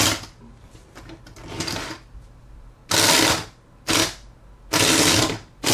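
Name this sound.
RC tank motor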